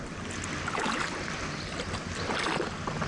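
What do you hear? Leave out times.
Wind rumbling on the microphone over soft water noise.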